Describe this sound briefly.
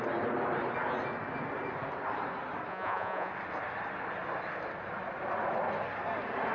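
Jet engine of a single-engine HAL Tejas fighter passing in a display.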